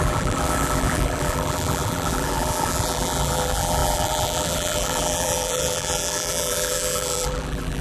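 City street traffic: a low rumble of vehicles, with a steady mechanical whine of several tones that comes in about one and a half seconds in and cuts off suddenly near the end.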